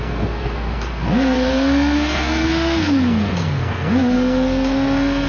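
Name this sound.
motorcycle engine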